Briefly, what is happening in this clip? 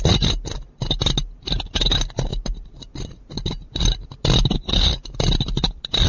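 ASMR scratching trigger: quick, irregular scratching strokes on an object, coming in bursts with short gaps between them.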